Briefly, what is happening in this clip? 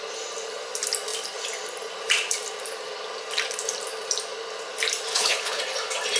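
A tap running a steady stream into a sink basin while hands scoop and splash the water to rinse the face.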